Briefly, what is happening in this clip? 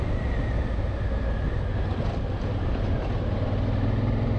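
Honda Africa Twin's parallel-twin engine running under way on a dirt road, heard from the rider's seat, its pitch rising and falling with the throttle.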